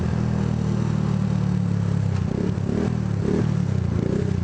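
Yamaha YZF-R125 single-cylinder motorcycle engine running under way at steady revs. About two seconds in, the note wavers and breaks up as the throttle changes.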